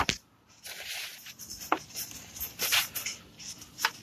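A blue shop towel rustling and crinkling as it is pressed and tucked around the timing chain tensioner plug, with a sharp click just after the start and a few lighter clicks of fingers against the metal.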